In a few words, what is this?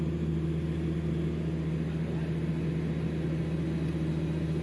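drilling rig engine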